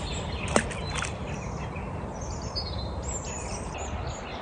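Outdoor riverbank ambience: a steady low rumble with faint bird chirps in the second half, and two sharp clicks about a second in.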